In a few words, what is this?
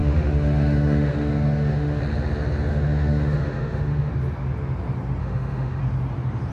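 engine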